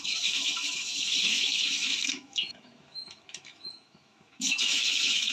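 Milk poured in a stream from a height into a steel pot of heating milk, splashing as it lands. Two pours of about two to three seconds each, with a short pause between them.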